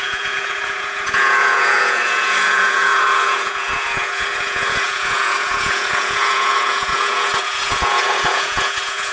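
Table saw set into a wooden bench, its circular blade running with a steady hum while ripping a strip off a wooden board; the cutting gets louder about a second in.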